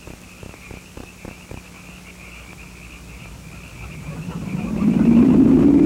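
Night-time outdoor ambience from a film soundtrack: a steady, high chirring night chorus over a faint hum. A low rumble swells up over the last two seconds and cuts off abruptly.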